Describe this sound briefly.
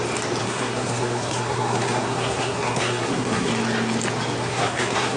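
Maine coon cat chewing fresh-cut grass: a scatter of faint, soft crunches and clicks, over a steady low hum.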